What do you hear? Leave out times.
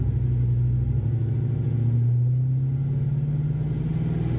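Supercharged RAM R/T pickup's V8 running low and heavy while stopped, with a few sharp clicks.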